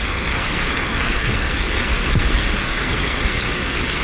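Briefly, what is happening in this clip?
Kayak paddle strokes dipping and splashing in shallow water inside a concrete tunnel.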